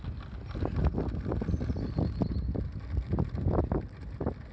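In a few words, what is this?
wind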